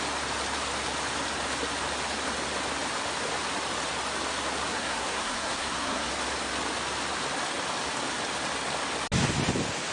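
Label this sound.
waterfall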